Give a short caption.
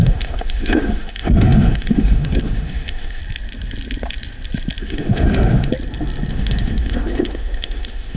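Underwater sound through a GoPro housing: irregular low rushes and thumps of water as the diver moves, with whales singing in the background.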